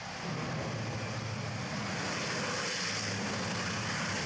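The four Europrop TP400-D6 turboprop engines of an Airbus A400M on its landing roll. Their sound rises sharply about half a second in, then holds steady, loud and deep, as the propellers are run up in reverse to stop the aircraft in a very short distance.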